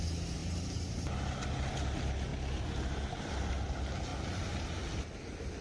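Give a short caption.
Vehicles driving past on a wet paved street, engines running and tyres on the wet road, over a steady low rumble.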